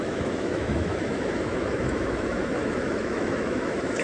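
River water rushing steadily, an even continuous noise.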